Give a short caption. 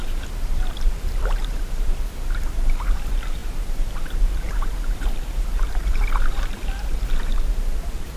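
River water lapping and splashing close to the microphone at the surface as a swimmer moves through it, with many small scattered plops and drips over a steady low rumble.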